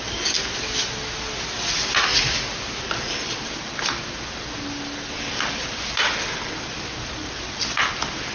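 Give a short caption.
Small, scattered metallic clicks and light scrapes of a thin screwdriver turning a pilot jet into the body of a Ninja 500 carburetor.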